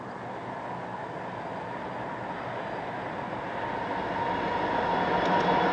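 Several Conrail diesel locomotives leading a freight train approach and pass at speed, the engine and wheel noise growing steadily louder as they close in. A steady whine comes up over the last couple of seconds.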